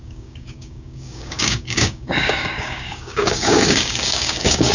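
Cellophane wrapper being torn and peeled off a cardboard model kit box: a couple of brief rustles, then continuous crinkling from about three and a half seconds in.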